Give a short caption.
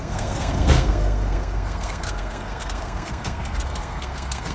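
Wiring harnesses and plastic plugs being handled and plugged into an aftermarket car radio behind the dash: rustling and low bumps.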